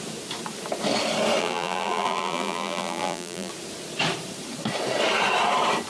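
A sharp Stanley knife blade drawn through leather along a metal ruler: a long scraping cut of about two seconds, two short clicks, then a second, shorter scraping stroke.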